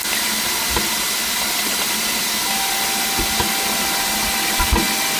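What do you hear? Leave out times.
Steady background hiss with faint constant tones, broken by a few sharp clicks and knocks.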